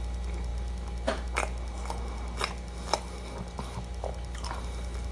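A person chewing and biting a Big Mac and fries close to the microphone: irregular short clicks and mouth noises, over a steady low hum.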